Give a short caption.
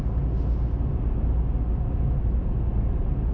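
Steady low rumble of a car driving at road speed, tyre and engine noise heard from inside the car.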